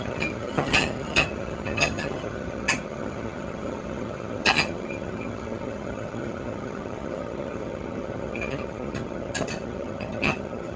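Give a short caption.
Stainless steel electric kettle at a boil: a steady rushing of boiling water, with scattered sharp clicks and clinks.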